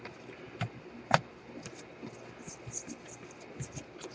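Baseball trading cards being handled: faint scratchy sliding and rustling of card against card as a stack is sorted through by gloved hands, with a few small clicks and one sharper flick about one and a half seconds in.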